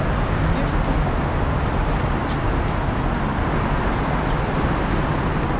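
Steady city-park background noise, with a few faint, short bird chirps high above it.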